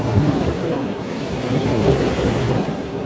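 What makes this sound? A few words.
wind noise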